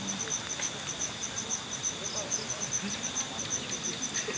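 Crickets chirping at night: an even, rapid pulse of high chirps, about six or seven a second, over a steady high-pitched drone of insects.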